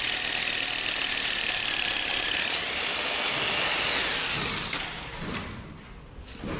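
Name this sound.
machine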